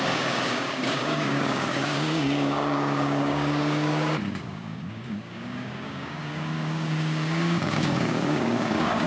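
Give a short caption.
Mitsubishi Lancer Evolution rally car's turbocharged four-cylinder engine revving hard, its pitch climbing and dropping with each gear change and lift as it drives past. The sound jumps abruptly a few times between passes.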